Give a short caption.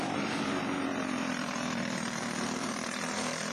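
Several racing go-kart engines running together around a dirt track, their overlapping drones shifting up and down in pitch as the karts accelerate and back off.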